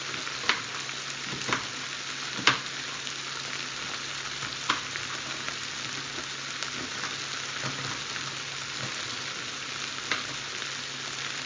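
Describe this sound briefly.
Pork chops sizzling on a flat grill: a steady frying hiss, broken by a dozen or so sharp clicks.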